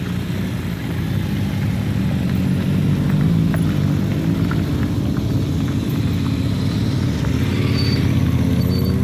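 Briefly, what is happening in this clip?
A group of motorcycles riding past, engines running loud and steady.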